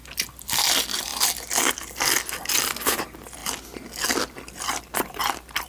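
Biting into crispy deep-fried chicken skin and chewing it: a big crunchy bite about half a second in, then a run of irregular crunches as it is chewed.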